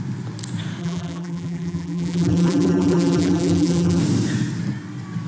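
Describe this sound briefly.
Long breaths blown into a handheld microphone.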